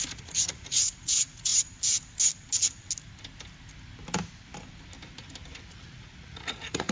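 Socket ratchet clicking in a steady run of strokes, about three a second, as a 10 mm bolt is loosened and backed out. A couple of separate knocks follow later, as the tool and bolt are handled.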